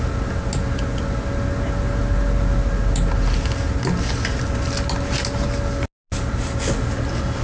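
Sparse, faint clicks of a computer mouse and keyboard in use, several spread across the stretch, over a steady faint room hum. The sound drops out completely for a moment a little after five and a half seconds in.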